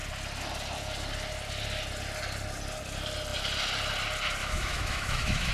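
Wind buffeting the microphone as a low, fluttering rumble that gusts harder near the end, with a faint steady hum underneath.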